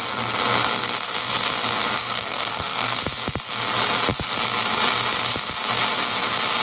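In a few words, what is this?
welder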